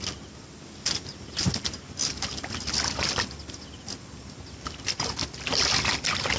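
Footsteps wading into shallow water from a grassy bank: scattered light clicks and soft splashes, busiest about five and a half seconds in.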